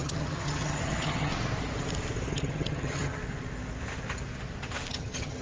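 A steady low hum with a few faint, scattered clicks and crackles.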